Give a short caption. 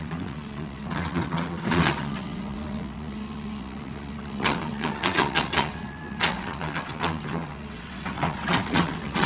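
JCB tracked excavator's diesel engine running steadily under load, with repeated irregular clanks, scrapes and rattles as the bucket digs and drags soil and stones.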